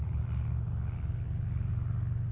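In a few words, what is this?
aircraft engine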